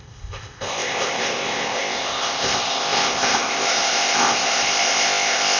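Cordless drill starting about half a second in and running steadily under load, its bit drilling out the rivet of a rear-entry ski boot's pivot hinge.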